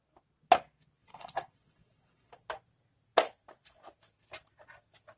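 Plastic housing of a solar light being handled, giving scattered small clicks and taps with two louder knocks, one about a second in and one past the middle.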